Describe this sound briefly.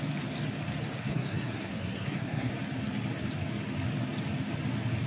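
Hot oil sizzling steadily in an iron kadhai as potato cheese bites deep-fry.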